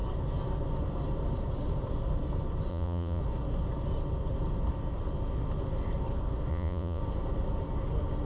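Steady low rumble of a fishing boat underway: its engine running with wind buffeting the microphone.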